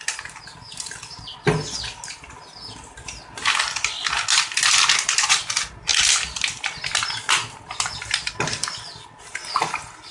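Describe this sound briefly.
Metal spoon stirring a stainless steel stockpot of laksa broth: the liquid swishes while the spoon clinks and scrapes against the pot, in several bouts with short pauses between them.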